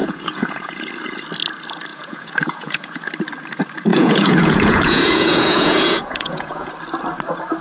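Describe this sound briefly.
A scuba diver breathing through a regulator underwater.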